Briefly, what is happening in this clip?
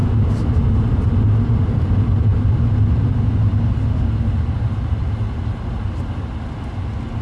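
Driving noise of a 2018 Toyota Auris on the road.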